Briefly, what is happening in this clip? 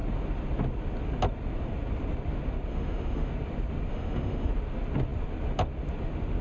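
Steady low rumble of a car idling, heard from inside the cabin.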